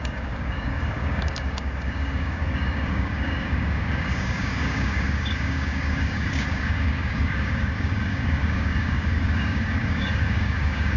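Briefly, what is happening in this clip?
Amtrak GE Genesis diesel-electric locomotive running steadily as it leads a passenger train past, with a loud low drone from the locomotive and noise from the wheels and rails.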